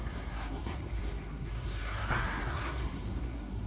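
Harbour beach ambience: a steady low rumble with wind on the microphone. A faint steady hum of a distant boat engine fades out about two and a half seconds in, and a soft wash of surf swells about two seconds in.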